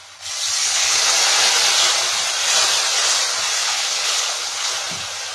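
Onions and spices sizzling in a hot aluminium pot as water goes in. The hiss starts suddenly about half a second in and slowly dies down.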